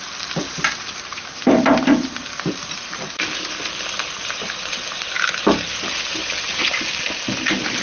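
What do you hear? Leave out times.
Eggs sizzling as they fry in hot fat in a small aluminium pan, with sharp knocks of eggs being cracked and a wooden spoon tapping and scraping the pan.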